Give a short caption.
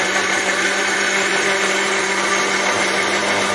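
Electric countertop blender running steadily, blending watermelon chunks with milk into a smooth shake.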